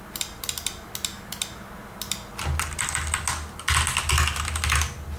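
Typing on a computer keyboard: scattered keystrokes, then dense bursts of them about halfway through and again from about four seconds in.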